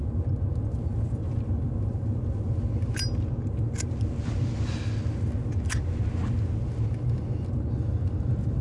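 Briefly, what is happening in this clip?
Car driving, heard from inside the cabin: a steady low engine and road rumble.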